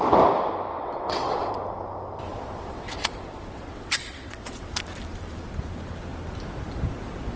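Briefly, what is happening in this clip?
Glock 26 9mm pistol fired at steel plates.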